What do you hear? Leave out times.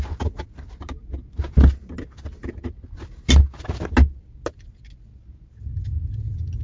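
Scattered light metal clicks, clinks and knocks as a small electric motor is taken apart by hand.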